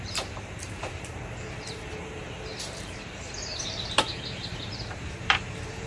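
Eating sounds with a few sharp clicks over a steady low hum. A quick run of high bird chirps comes in the background about three and a half seconds in.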